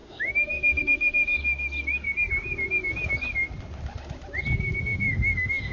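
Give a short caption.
A person whistling to call homing pigeons into the loft: three long, high whistles, each held steady, the first two breaking into a wavering trill.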